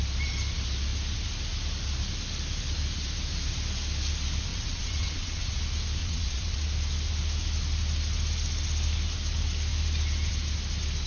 Värati, Estonia - grasshoppers, some voices of people, passing car on gravel road, dog
grasshoppers, people, car, gravel road, dog, bicycle
Pärnumaa, Estonia, July 2010